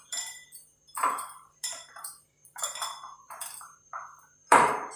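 Hand mixing and kneading soft flour dough in a glass bowl: irregular short clinks and knocks against the glass, about two a second, with a louder knock near the end.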